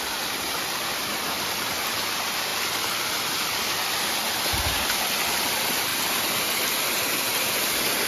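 Snowmelt waterfall cascading down a rocky slope: a steady, full rush of falling water that grows slightly louder. Two dull low thumps, about half a second and four seconds in.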